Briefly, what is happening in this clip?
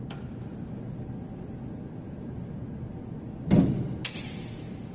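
Front panel of a Carrier floor-standing air conditioner being pried and knocked with a screwdriver.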